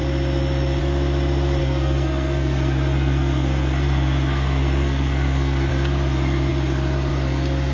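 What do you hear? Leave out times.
John Deere 1025R compact tractor's three-cylinder diesel engine running steadily at a constant speed.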